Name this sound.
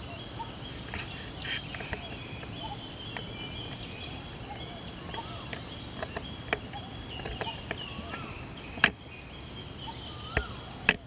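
birds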